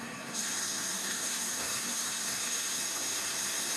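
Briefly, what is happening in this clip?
Handheld plasma cutter's arc hissing loudly with a steady high whistle as it cuts steel plate, switched on and off by foot pedal. There are three cuts.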